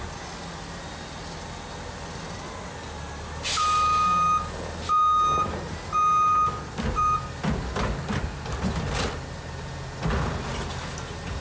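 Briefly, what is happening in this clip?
Natural-gas garbage truck running at low speed.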